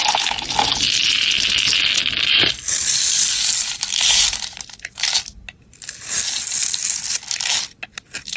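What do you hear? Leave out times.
A box-cutter blade cutting into bars of soap, some scored into grids: bursts of crisp scraping and crunching as shavings and small cubes break off and fall.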